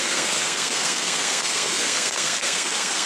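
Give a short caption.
Steady rain falling on the forest leaves and leaf litter, an even hiss with scattered single drops ticking louder now and then.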